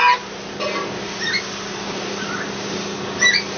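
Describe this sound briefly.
Pet green parrot making small short chirps and whistles.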